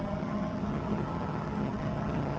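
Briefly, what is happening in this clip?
A 2004 Chevrolet Cavalier mini-stock race car's 2.2-litre four-cylinder engine at race speed, heard from inside the cockpit over loud wind and road noise. The engine note climbs steadily.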